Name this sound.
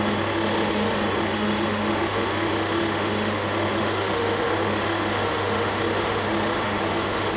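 lathe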